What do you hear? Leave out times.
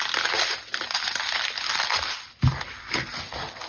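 Plastic packaging crinkling and rustling in irregular crackles as the bagged diamond painting drills and kit are handled.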